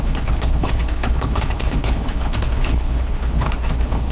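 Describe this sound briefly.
Computer keyboard typing at a steady working pace, a run of irregular, faint keystroke clicks.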